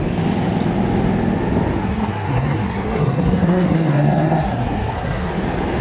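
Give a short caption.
Racing go-kart heard from on board, its motor running hard and rising and falling in pitch as it speeds up and slows through the corners.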